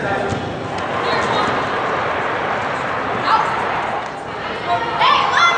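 Players and spectators shouting and calling out in an indoor sports hall over a steady background din. A louder, higher-pitched shout comes near the end.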